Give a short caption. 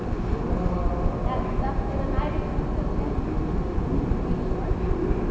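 Indistinct voices of people talking over a steady low hum.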